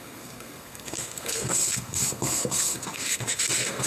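Cardstock being handled and pressed into place on a card base: faint rustling and small clicks of paper, with a sharper click about a second in.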